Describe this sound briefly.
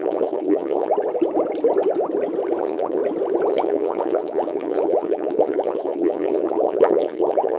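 Aquarium bubbling: a steady stream of air bubbles rising through the tank water, an even bubbling made up of many tiny pops.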